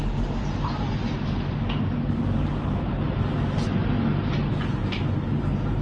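Steady whir and low hum of a nail dust collector's fan running, with a few faint clicks.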